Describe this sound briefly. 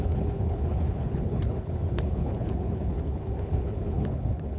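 A steady low rumble of background noise with a faint hum, and a few scattered faint clicks.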